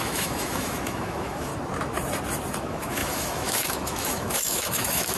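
Handling noises from camping gear: soft rustling and a few light clicks as a metal cylinder is picked up and work gloves are pulled on beside a small titanium wood stove, over a steady faint hiss.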